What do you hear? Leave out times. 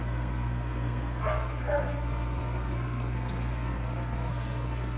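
A Formosan mountain dog whimpering.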